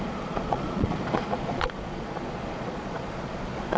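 Heavy rain: a steady hiss with scattered sharp ticks and taps of drops, the loudest a little after one and a half seconds in.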